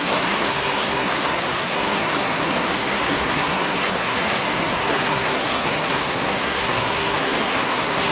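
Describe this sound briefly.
Creek water rushing steadily into a pool, a constant, even splashing rush of moving water.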